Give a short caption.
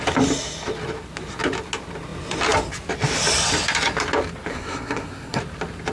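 Small irregular clicks and brief scrapes of bent metal body clips being worked onto the posts through a hard plastic RC truck body shell, with fingers handling the shell.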